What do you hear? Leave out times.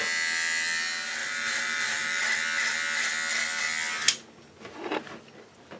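Electric beard trimmer buzzing steadily as it cuts mustache hair.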